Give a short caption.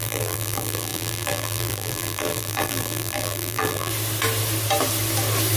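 Garlic and ginger frying in melted margarine in a pan, with a steady sizzling hiss and a low steady hum underneath.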